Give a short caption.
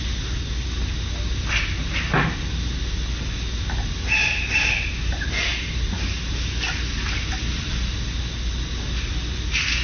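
Scattered clicks and knocks of parts being handled and set on an aluminium-profile milling machine.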